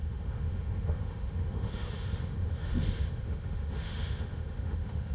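Propane gas-log fireplace burner running just after lighting: a steady low rumble of the gas flames, with two brief faint hisses about one and a half and four seconds in.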